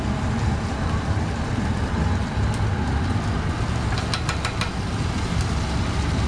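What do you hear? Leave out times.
Steady low, engine-like rumble of food truck machinery running.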